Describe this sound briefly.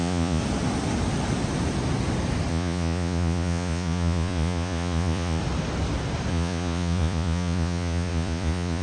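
Steady rushing noise with no distinct events, heaviest in the low range and flickering throughout.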